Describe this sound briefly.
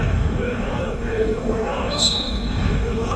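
Echoing gymnasium ambience of background voices and crowd chatter.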